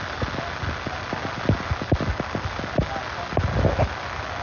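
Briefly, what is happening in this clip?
A few sharp knocks and taps over a steady background hum.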